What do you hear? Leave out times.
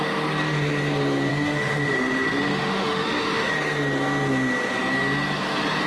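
Sanitaire 670B commercial upright vacuum switching on and running while pushed over carpet.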